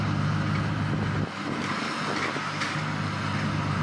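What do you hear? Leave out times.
Komatsu PC300 hydraulic excavator's diesel engine running with a steady drone.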